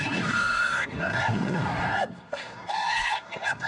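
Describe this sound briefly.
Two riders screaming as a slingshot ride launches them upward: a series of long, high screams with short breaks, over the rush of wind on the microphone.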